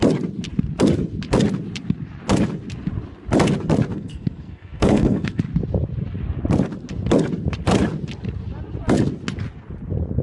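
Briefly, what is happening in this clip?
Gunfire.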